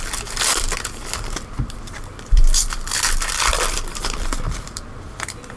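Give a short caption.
Trading card packs and their wrapping being torn open and crinkled by hand, with irregular crackles and tearing throughout and a few dull bumps of handling.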